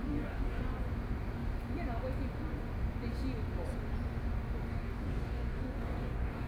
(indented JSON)
{
  "title": "XinXing Park, Taipei City - Night park",
  "date": "2014-04-15 21:38:00",
  "description": "Night park, Dogs barking, Women chatting voices, Traffic Sound\nPlease turn up the volume a little. Binaural recordings, Sony PCM D100+ Soundman OKM II",
  "latitude": "25.06",
  "longitude": "121.52",
  "altitude": "12",
  "timezone": "Asia/Taipei"
}